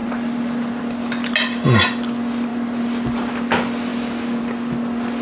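A metal fork clinking on a ceramic plate and then being set down, a few separate clinks spread over several seconds. There is a short falling vocal murmur from the taster while he chews, over a steady low hum.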